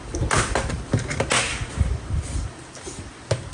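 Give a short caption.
Plastic bottom cover of an HP Victus 16 laptop being pressed down along its edges, its retaining clips snapping into place in about a dozen sharp, irregularly spaced clicks.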